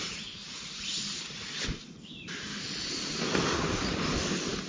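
Sleeping bag fabric rustling as a person shifts around inside it, in a few swells with a short pause about two seconds in.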